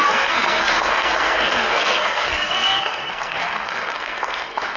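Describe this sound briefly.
Audience applauding and cheering.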